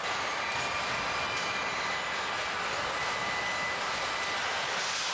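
Steady machinery noise of an electric-motor production hall: an even hiss with thin, high, steady whines over it, changing in tone a few times.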